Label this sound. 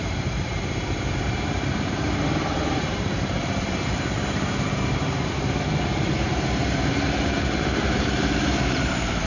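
boat engine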